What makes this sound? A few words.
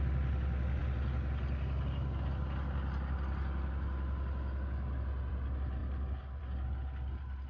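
tractor engine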